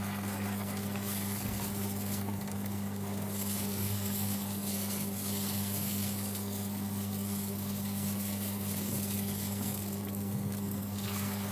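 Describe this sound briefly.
Oil sizzling and bubbling steadily as tofu balls deep-fry in a pan, over a steady low electrical hum.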